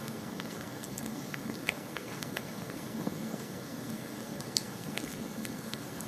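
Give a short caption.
Domestic cat eating wet canned tuna from a plate.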